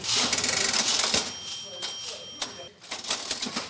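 Rapid mechanical clicking and clattering from the counter mechanism of a lever voting machine being worked on, with a steady high tone lasting about a second in the middle.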